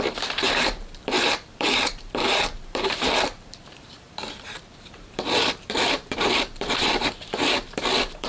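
Stanley Surform Shaver rasping across dried paper mache clay in a run of quick scraping strokes, about two to three a second, shaving bumps off the surface, with a short pause about halfway through.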